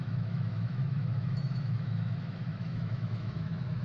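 A steady low rumble, like an engine idling.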